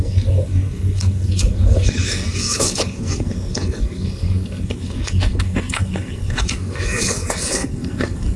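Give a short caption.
A person chewing and biting into deep-fried chicken drumsticks: many short wet clicks and smacks of close-up eating over a steady low hum.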